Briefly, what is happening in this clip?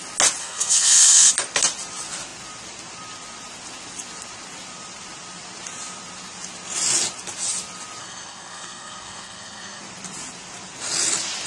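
Hobby knife blade drawn along a steel ruler, scoring and cutting cardstock.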